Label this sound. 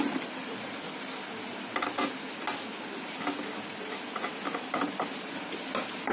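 screwdriver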